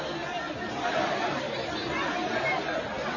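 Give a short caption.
A large crowd's many voices talking and calling out at once, a steady din of chatter.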